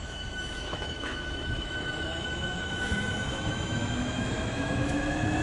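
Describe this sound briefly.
Southeastern electric multiple-unit train running through the station, its traction motors whining over the rumble of the wheels on the rails.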